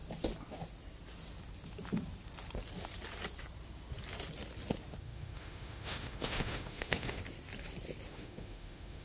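Scattered rustling and crackling of leaves and dry undergrowth close to the microphone, loudest in a cluster of crackles about five and a half to seven seconds in, then fading to a faint outdoor background.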